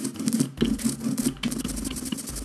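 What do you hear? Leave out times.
Small hand brayer rolled back and forth through tacky green relief-printing ink on an inking slab, a steady fine crackle that pauses briefly as the stroke changes direction. It is spreading an even film of ink on the roller before the linocut block is inked.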